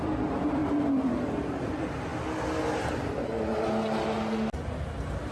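High-powered race car engines running hard past a grandstand in a roll race: the engine note falls in pitch in the first second, holds steady, then rises again near the end. It breaks off for an instant about three quarters of the way in.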